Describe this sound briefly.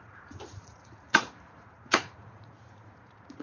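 Vegetables being prepared by hand at a table: long stretches of plastic bags rustling and crinkling.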